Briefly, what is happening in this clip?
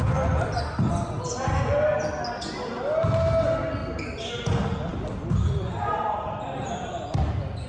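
Indoor volleyball match: players' voices calling out and talking, with repeated short thuds of the ball being hit and bouncing on the court.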